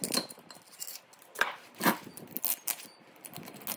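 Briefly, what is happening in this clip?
Irregular light metallic clicks, clinks and knocks of hand tools working on a burnt three-phase electric motor's stator while its copper windings are stripped out.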